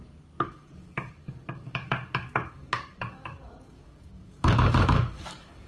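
Wooden spoon knocking and scraping against a ceramic baking dish as it spreads and pats down a vegetable gratin mixture: a run of light knocks, then a louder clatter about four and a half seconds in.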